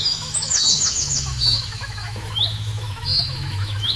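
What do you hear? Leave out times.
Birdsong: a small bird chirping and twittering in quick high trills, phrase after phrase with short gaps, all through.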